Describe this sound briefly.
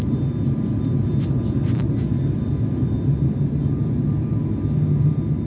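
Steady engine drone heard inside an airliner's passenger cabin on its approach to land: a deep, even rumble with a few thin, steady whining tones above it.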